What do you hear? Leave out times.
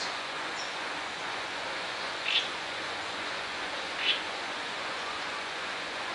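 Outdoor ambience.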